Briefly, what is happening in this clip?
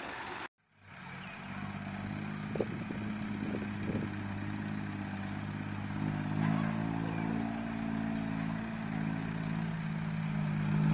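Six-wheel diesel dump truck engine running.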